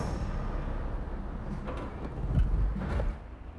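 A Rover 416SLi 16-valve saloon with its engine running, being driven forward on a roller brake tester. A low rumble swells about two and a half seconds in, then the sound drops away sharply near the end.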